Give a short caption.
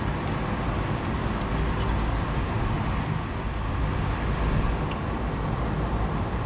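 A steady, even hum and hiss of background machinery in the shop, with a few faint light clicks of parts being handled at the lathe chuck.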